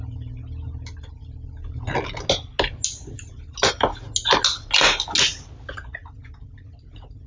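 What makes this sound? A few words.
cardboard box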